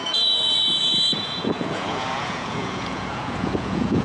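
Referee's whistle: a single shrill blast of about a second, shortly after the start, signalling a stoppage in play. Faint players' shouts follow.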